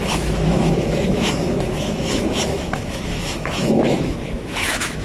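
Footsteps on a pavement, about two a second, with scratchy rubbing from the handheld camera's microphone. There is a brief louder knock about four seconds in as the camera is swung around.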